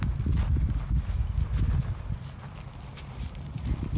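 Footsteps on dry grass and dead leaves, with a low rumble that fades about halfway through.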